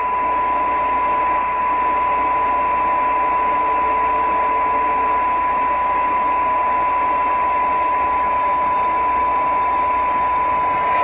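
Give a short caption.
Tram D-80 CB radio's speaker playing a steady 1 kHz test tone from a signal generator over receiver hiss, during SINAD receive alignment. The hiss level against the tone is what the SINAD reading measures.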